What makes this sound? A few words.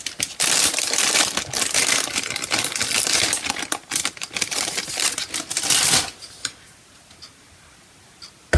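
plastic packaging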